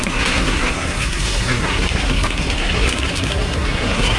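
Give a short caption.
Mountain bike descending a fast dirt trail: steady loud wind rumble on the microphone mixed with tyre roar and the rattle of the bike over rough ground.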